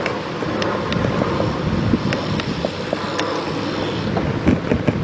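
Wind buffeting the microphone and the rumble of a bicycle rolling along a paved path, with scattered light clicks and knocks, growing louder and busier near the end.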